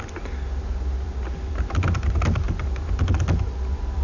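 Computer keyboard keys tapped in an irregular run of clicks, over a steady low hum.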